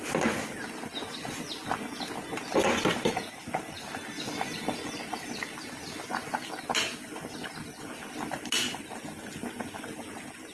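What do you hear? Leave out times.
Pot of fish tinola soup boiling, with a steady bubbling crackle and a few louder rustles and knocks as moringa leaves go into the pot.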